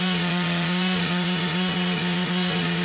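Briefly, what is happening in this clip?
Two-stroke petrol chainsaw with a tungsten chain running at full throttle as it cuts through logs.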